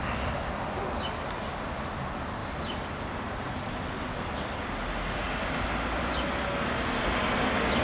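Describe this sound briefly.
Outdoor ambience.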